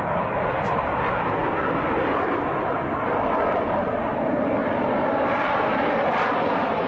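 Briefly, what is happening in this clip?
Military jets flying past: loud, steady jet engine noise.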